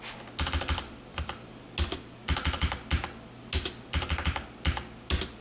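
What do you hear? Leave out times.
Computer keyboard typing.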